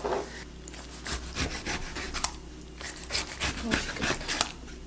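Quick rasping, scraping strokes of kitchen utensils during cooking prep, in two short runs of about a second each.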